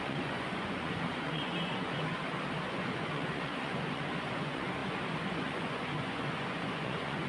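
Steady room noise: an even hiss with no distinct events, picked up by a clip-on microphone.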